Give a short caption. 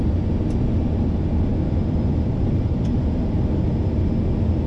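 Steady low rumble inside an Airbus A330-200 flight deck in flight: airflow and engine noise with no marked changes.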